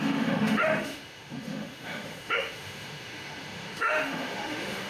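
A dog barking: four short single barks, irregularly spaced about one to one and a half seconds apart.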